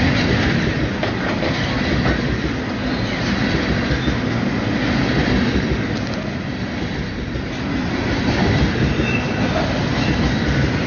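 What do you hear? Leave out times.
Canadian National freight train of flatcars loaded with long rail sections rolling steadily past, wheels running over the track with occasional sharp clacks.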